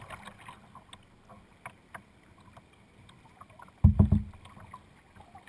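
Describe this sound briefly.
Kayak paddling: paddle strokes splashing and water slapping against the hull, with several dull thumps.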